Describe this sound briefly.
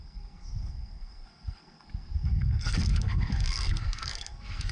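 Irregular low rumbles of wind buffeting the microphone.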